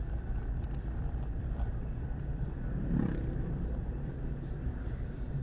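Steady low rumble of road, wind and engine noise from a moving vehicle, heard from a camera mounted on it. A brief louder swell comes about two and a half seconds in.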